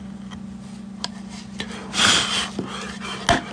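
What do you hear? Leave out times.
Small half-round carving gouge cutting into wood by hand.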